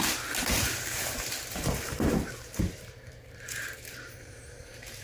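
Metallic foil gift wrap crinkling and crackling as it is handled and pulled off a present, with several sharp crackles in the first three seconds before it dies down.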